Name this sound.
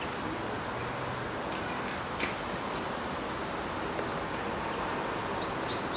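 bird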